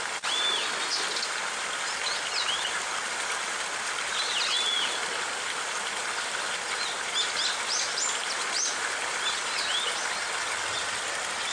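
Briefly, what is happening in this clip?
Small songbirds chirping with many short, separate calls throughout, over a steady outdoor background hiss.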